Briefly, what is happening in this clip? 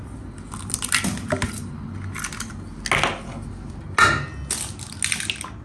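Eggshells being cracked and broken open over an enamel basin.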